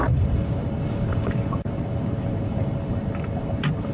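Safari vehicle's engine idling: a steady low rumble with a steady hum over it. A brief voice sounds at the very start, and a short sharp click comes near the end.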